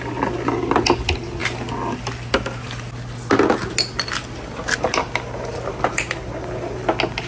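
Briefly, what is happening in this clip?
Marbles clicking and clattering as they roll and drop through a handmade wooden marble run.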